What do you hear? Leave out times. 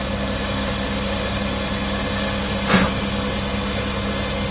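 Small benchtop metal lathe running steadily with a low hum while turning a brass bush.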